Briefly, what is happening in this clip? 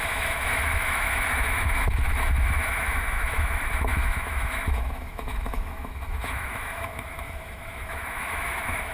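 Wind and tyre noise from a bicycle ridden on pavement, picked up by a handlebar-mounted GoPro, with a steady rush and low rumble. Several sharp thumps come as the bike rolls over bumps.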